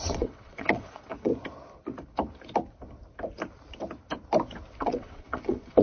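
Irregular knocks, clicks and rustling as a landing net and fishing tackle are handled against the side of a small plastic boat, several small impacts a second with no steady rhythm.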